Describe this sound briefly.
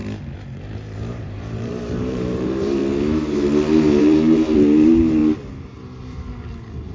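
Dirt-track motorcycle lapping a shale oval.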